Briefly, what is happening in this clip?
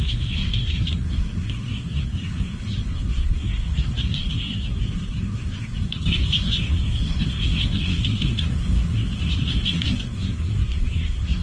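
Rural outdoor ambience.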